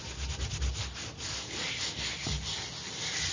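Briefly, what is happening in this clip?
Fingers and hands scratching and rubbing on a hard kitchen countertop.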